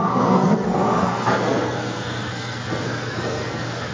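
Several 1/16-scale Traxxas electric RC race cars running on a carpet track, their motors and gears whining as they rise and fall with the throttle over a steady low hum.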